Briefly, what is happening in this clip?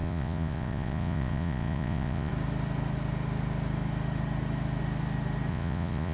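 A single click.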